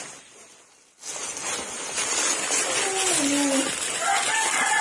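Rooster crowing in the second half: drawn-out calls that glide in pitch and hold a high note near the end, over faint outdoor background.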